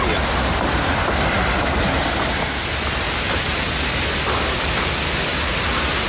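Steady, even rush of artificial waterfall cascades pouring down a rock wall.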